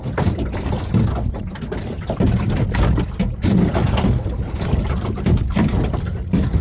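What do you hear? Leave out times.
Water slapping against the hull of a small boat, with irregular knocks and thumps over a constant low rumble.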